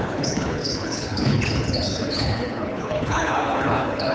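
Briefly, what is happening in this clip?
A basketball dribbling on a hardwood gym court, with brief high squeaks, under constant spectator chatter and calls echoing around the gym.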